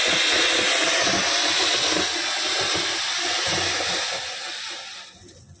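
Ground firework fountains spraying sparks with a steady hiss that dies away about four and a half seconds in.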